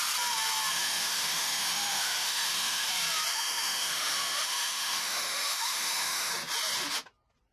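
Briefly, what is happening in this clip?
Cordless jigsaw cutting through the thick laminated wooden keel, its motor pitch wavering as the blade loads.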